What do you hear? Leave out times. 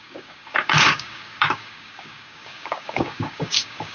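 Handling noises close to the microphone: short knocks, clatters and rustles as things are moved about.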